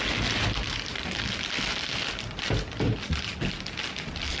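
Thin plastic mailer bag rustling and crinkling as it is handled and pulled open, with a dull thump about three seconds in.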